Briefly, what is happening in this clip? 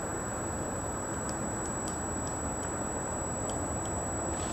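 Black-backed woodpecker tapping and picking at tree bark.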